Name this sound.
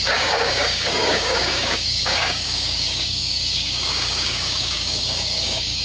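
garden hose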